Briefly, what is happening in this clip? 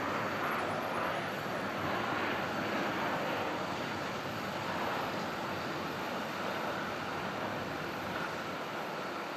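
Boeing 737-800's CFM56 jet engines on landing.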